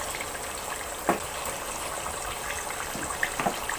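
Marinated chicken pieces sizzling in hot oil in a metal pot, a steady hiss, with a few sharp knocks as more pieces go in, the loudest about a second in.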